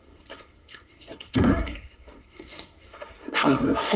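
A person chewing a mouthful of naan dipped in butter chicken sauce, with small wet mouth clicks. There is a sudden louder thump about one and a half seconds in, and a longer breathy sound near the end.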